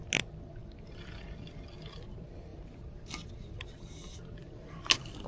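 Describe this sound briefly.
Fishing rod and reel being handled.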